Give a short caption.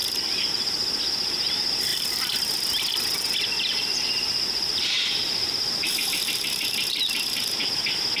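A steady high insect drone carries on throughout.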